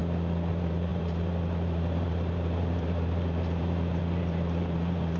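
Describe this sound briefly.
Beechcraft King Air 200's twin turboprop engines and propellers droning steadily, heard inside the cabin in cruise flight: an unchanging low hum with two held tones.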